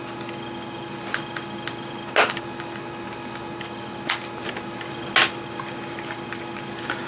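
Four sharp clicks as an iPhone 3G's front display panel is pressed and snapped onto its frame using a suction cup. The second click, about two and a half seconds in, is by far the loudest. A faint steady hum runs underneath.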